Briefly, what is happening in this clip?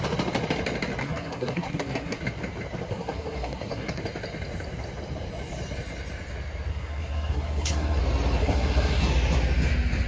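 MBTA diesel commuter train passing close at speed, its wheels clacking rapidly over the rail joints.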